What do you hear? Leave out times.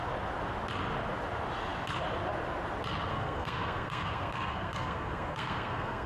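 Basketball being dribbled on a gym floor.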